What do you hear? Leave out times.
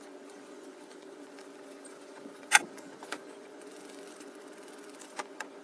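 A steady low hum with scattered sharp clicks and light taps.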